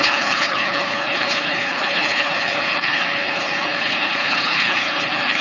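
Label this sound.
machinery engine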